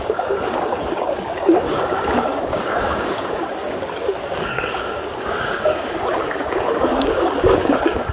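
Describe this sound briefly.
River water gurgling and lapping against a drifting boat, with a few sharp knocks.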